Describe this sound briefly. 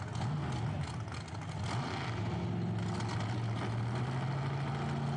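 Two Pro Outlaw 632 drag cars with naturally aspirated big-block V8s rev at the starting line, their pitch climbing.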